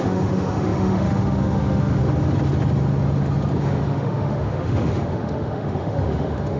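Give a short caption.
2012 NABI 416.15 transit bus running under way.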